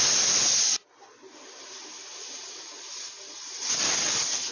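Small aluminium stovetop pressure cooker whistling: steam hissing out past its weight valve in two bursts, each cutting off sharply, as it cooks under pressure on a gas flame.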